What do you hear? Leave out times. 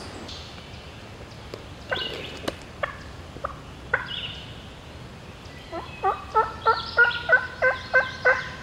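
A wild turkey gobbling.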